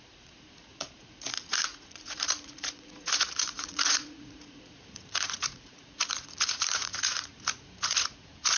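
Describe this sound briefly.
A GTS2M magnetic stickerless 3x3 speedcube being turned fast during a timed solve: rapid runs of clacking layer turns with short pauses between them.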